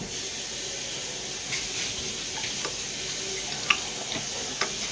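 Wet clicks and squelches of homemade glue-and-borax slime squeezed and kneaded by hand: a handful of short sharp snaps at irregular intervals, over a steady hiss that comes in just after the start.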